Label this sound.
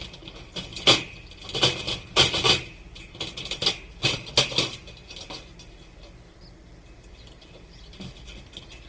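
clicking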